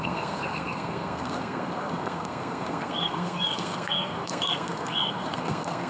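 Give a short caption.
Small birds chirping.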